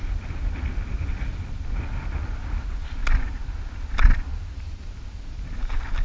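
Wind rumbling on a body-worn camera's microphone, with scuffling movement over moss and rock and two sharp knocks about three and four seconds in, the second the louder.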